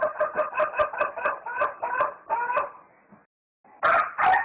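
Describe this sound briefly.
Domestic rooster crowing: three separate calls.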